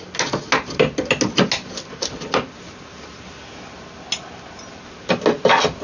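Sharp taps and knocks of hand tools, a pause of a couple of seconds, then more knocks near the end as a hammer and pry bar work at the top door casing to pry it off.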